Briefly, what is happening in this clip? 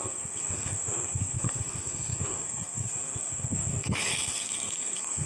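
Steady high-pitched drone of insects from the riverside forest.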